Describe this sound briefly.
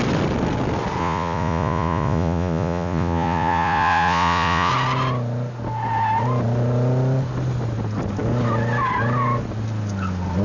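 Nissan 240SX engine revving up and down as the car is driven hard through an autocross course, heard from inside the cabin. The tyres squeal again and again through the corners.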